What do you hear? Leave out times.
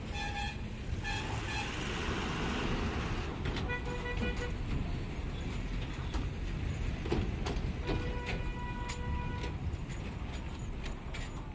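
Heavy diesel trucks idling and creeping in a jam, with a steady engine rumble. Vehicle horns sound several times.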